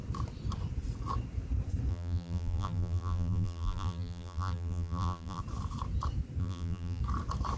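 A stick stirring and prodding concrete pieces in a plastic cup of foaming concrete dissolver, giving irregular small clicks and crackles as the liquid fizzes, over a steady low rumble.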